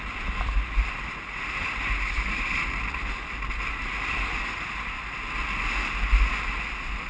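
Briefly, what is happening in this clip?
Wind rushing over a helmet-mounted action camera on a fast downhill mountain-bike run, with low thumps and jolts from the bike riding over the rough street.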